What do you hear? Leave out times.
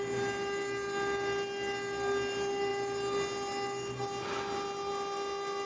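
CNC router spindle running with a steady high whine as a small conical bit engraves a wet stone slab under water coolant.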